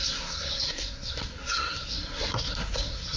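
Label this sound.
bird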